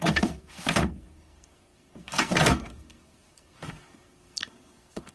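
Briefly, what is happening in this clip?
Maytag front-load washer door being handled and pushed shut: a handful of separate thumps and knocks.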